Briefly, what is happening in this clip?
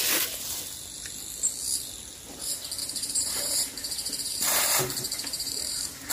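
Plastic bags crinkling and rustling in scattered short bursts as wild honeycomb slabs are handled on a sack.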